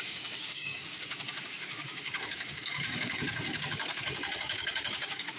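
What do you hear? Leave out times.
Electric scroll saw ('Chapaka') with its blade cutting a curved pattern through a wood panel, a rapid, even run of blade strokes with a hissing rasp of the cut.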